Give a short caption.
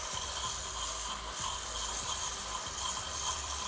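StarQ W3 pressure washer running at full pressure, its motor and pump humming steadily under the loud hiss of the water jet blasting a sand-caked brick.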